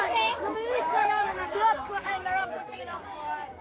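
Speech: a woman talking with wide swings in pitch, with other voices chattering behind her.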